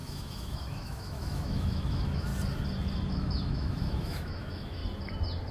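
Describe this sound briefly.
Motor vehicle engine running.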